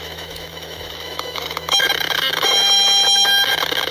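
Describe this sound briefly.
Audio output of a Safe and Sound Pro II radio-frequency meter reacting to wireless earbuds in their opened charging case.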